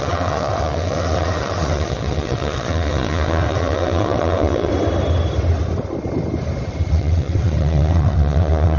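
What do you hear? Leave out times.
Busy road traffic.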